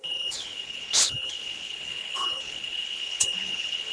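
A faint, steady high-pitched whine comes in suddenly as a microphone on the call opens, over a low hiss. Two brief scuffs can be heard, about a second in and again near the end.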